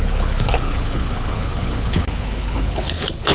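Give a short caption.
Car tyre rolling slowly over objects on concrete, with a low engine rumble and a string of sharp cracks and crunches as things are crushed under it, among them small metal cans of sterilized milk.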